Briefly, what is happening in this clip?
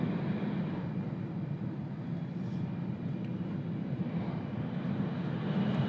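Cabin noise of an E2 series Shinkansen train running along the line: a steady low rumble of wheels and running gear with faint high whining tones.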